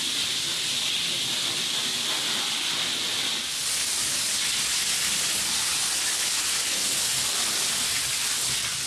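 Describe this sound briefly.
Rinse water spraying onto a soaked rug and the wet floor of a wash pit, a steady hiss and splatter.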